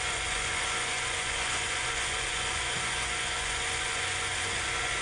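Hybco form relieving grinder running under power: a steady electric motor hum and whine with no change in pitch.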